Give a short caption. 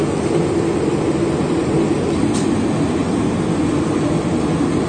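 Steady low rumble of a Boeing 777-300ER airliner cabin in cruise, the constant noise of airflow and engines heard from inside.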